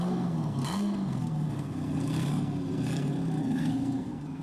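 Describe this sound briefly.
Mazzanti Evantra's V8 engine running.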